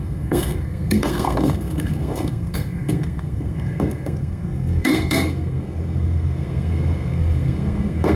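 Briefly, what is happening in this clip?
Metal spoon stirring a pot of thick dal curry, clinking and scraping against the pot at uneven intervals.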